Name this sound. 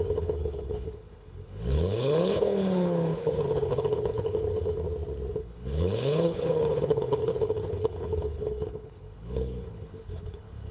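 car exhaust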